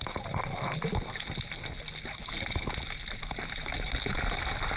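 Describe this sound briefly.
Underwater ambience on a reef.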